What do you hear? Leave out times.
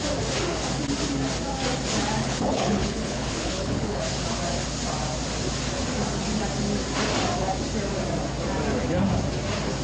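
Plastic bag rustling and crinkling as crushed Oreo cookies are shaken out of it into a galvanized metal trash can, with a few louder rustles and knocks.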